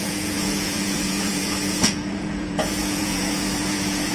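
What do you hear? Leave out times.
Automatic spray-painting machine with a water-curtain booth running: a steady motor hum under a loud hiss of spray guns and falling water.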